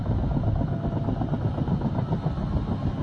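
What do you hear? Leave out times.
Heavy machinery engine running steadily, a continuous low rumble with a rough clatter.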